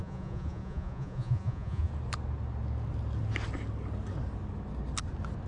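Low, steady hum of a motor vehicle engine running nearby, with a few short sharp clicks and taps.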